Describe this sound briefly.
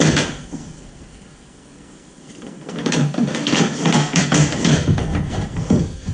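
A fishfinder transducer cable is pulled through a hole in a hollow plastic kayak hull: a clatter of small knocks and rubbing against the plastic.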